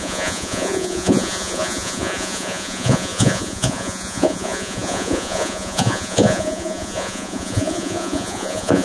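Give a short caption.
Fried instant noodles sizzling in a nonstick frying pan over a gas flame as they are stirred and turned with a plastic spatula.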